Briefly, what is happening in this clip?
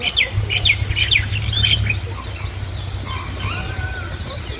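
Wild birds chirping and calling.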